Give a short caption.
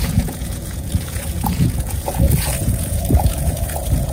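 Footsteps crunching in fresh snow, soft and irregular, over a faint low rumble of a quiet snowy street.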